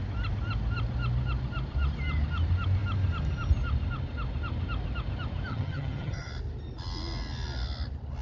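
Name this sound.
bird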